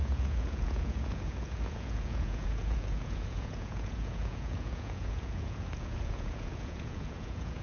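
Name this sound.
rain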